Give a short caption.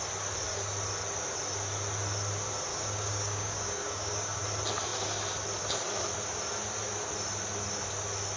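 Steady, high-pitched summer insect chorus that goes on without a break, with a faint low hum coming and going underneath.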